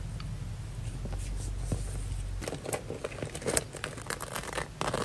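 Light tapping, clicking and rubbing of fingernails on a plastic lotion bottle and a patent-leather purse, starting about two and a half seconds in. Before that, a low steady hum that cuts off suddenly.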